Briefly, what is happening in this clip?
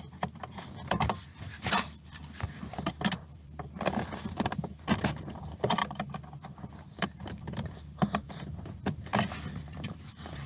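Needle-nose pliers clicking and scraping against the metal hinge pin and springs of a BMW E92 M3 rear armrest as the pin is worked out.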